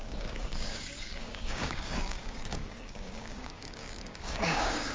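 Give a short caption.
Fishing reel being cranked, a run of mechanical winding and clicks, with wind rumbling on the microphone.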